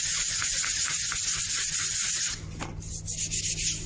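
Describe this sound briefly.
Sandpaper rubbed quickly back and forth by hand around the edge of a wooden clock weight, making a rapid, even scratchy hiss.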